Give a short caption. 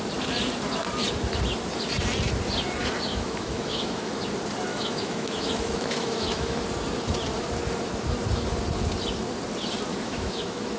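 Honeybees humming faintly and steadily on a comb frame lifted from an open hive.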